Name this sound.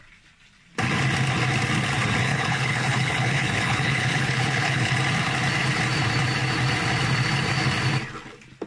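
food processor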